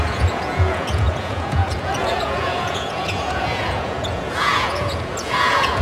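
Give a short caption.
Arena crowd noise during live basketball play, many voices at once, with a basketball dribbling on the hardwood court.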